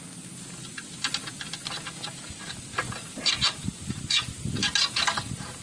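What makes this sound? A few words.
bolt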